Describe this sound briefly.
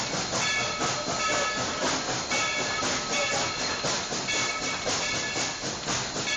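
White Pass & Yukon No. 70, a 2-8-2 steam locomotive, labouring slowly up a 5% grade on wet rail without sand, close to stalling.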